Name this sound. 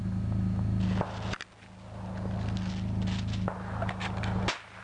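firecrackers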